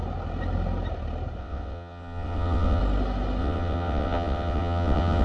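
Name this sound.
backhoe loader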